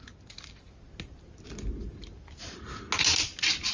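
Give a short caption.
Small plastic toy car from a Kinder Surprise egg being handled: scattered light clicks and rustles.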